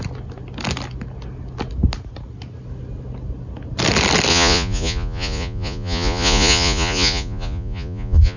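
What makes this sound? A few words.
plastic wrapping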